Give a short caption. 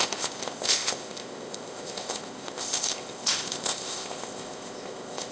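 Footsteps on dry forest-floor litter, with irregular sharp snaps and crackles of twigs breaking underfoot.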